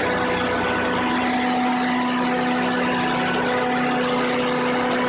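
Biogas-fuelled engine generator running steadily and loud, a constant hum at one unchanging pitch.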